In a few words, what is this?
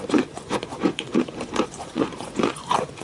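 clay eating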